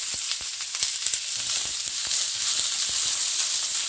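Sliced onions sizzling in hot oil in a non-stick pan, stirred with a wooden spatula that knocks and scrapes against the pan at an irregular pace.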